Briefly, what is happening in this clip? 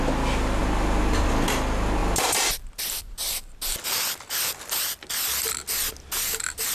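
Handheld paint sprayer running.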